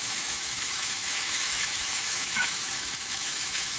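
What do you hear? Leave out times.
Spaghetti sizzling in a skillet with bacon, bacon fat and garlic, a steady sizzle, while it is tossed with tongs, with a couple of faint ticks.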